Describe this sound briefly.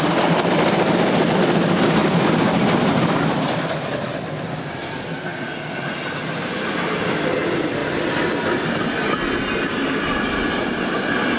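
Three-cylinder steam locomotive 58 311, a DR class 58.30 2-10-0, hauling a freight train.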